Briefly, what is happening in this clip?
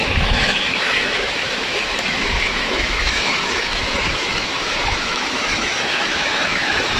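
Small waterfall cascading over mossy rocks.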